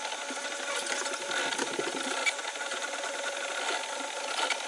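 Entina Tina2S desktop 3D printer printing, its stepper motors whirring with steady whining tones as the print head and bed move.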